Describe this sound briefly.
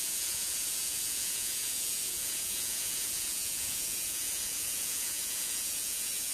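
High-speed air-turbine dental handpiece running steadily with its water spray, a continuous high-pitched hiss, as a flat-end diamond bur cuts a shoulder finish line on a model incisor.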